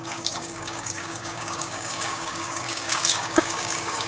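Potato-and-semolina fingers sizzling and crackling in medium-hot oil in a frying pan, the sizzle slowly building as more fingers are dropped in.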